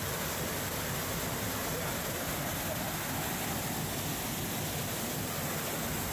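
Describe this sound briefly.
Waterfall pouring into a rock pool: a steady, unbroken rush of falling water.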